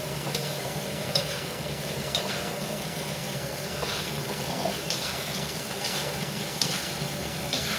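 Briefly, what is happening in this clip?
Fried rice with squid and stink beans sizzling in a metal wok while a spatula stirs and scrapes through it.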